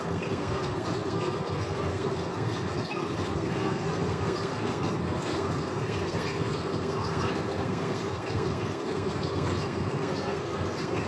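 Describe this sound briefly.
Fabric checking machine running steadily with fabric feeding through it: a continuous mechanical din with a steady hum and fine, fast clattering.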